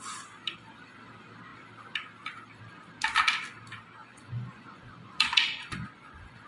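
Cooked crab shell being cracked and broken apart by hand while eating, in three short crunching bursts with small clicks between.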